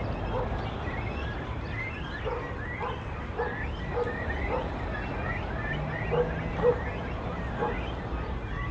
Sortedam Dossering, København, Denmark - Young cormorants on lake
Young cormorants calls, located on a small island on the northen lake. Planes, pedestrians. Distant metro construction site noise.
Cris de jeunes cormorans. Un avion. Des passants. Bruit lointain du chantier du métro de Copenhague.